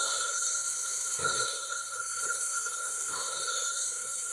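Onion, ginger-garlic paste and spice masala frying in mustard oil in an aluminium pressure cooker: a steady low sizzle, with one faint knock about a second in.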